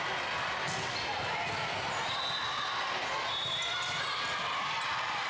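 Volleyball rally in a gym: a serve and then the slaps of the ball being hit, with sneakers squeaking on the hardwood court. Players and spectators talk and call out throughout.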